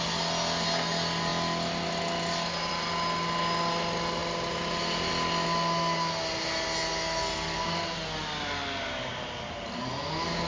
Soundscapes > Urban
A circular saw on a building site, recorded from a second story window via Zoom H2n. The saw runs in short bursts, cutting up concrete, a small cement mixer runs in the background. The cutting stops occasionally, before continuing.